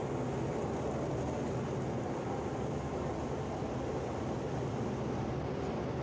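Amphibious duck tour boat under way on the river: the engine's steady low drone with the rush of its wake, heard from on board.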